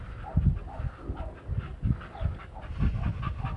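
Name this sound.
dog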